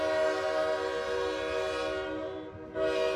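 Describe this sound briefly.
A diesel locomotive's multi-chime air horn blows six blasts, several notes sounding together. The last four go long, long, short, long.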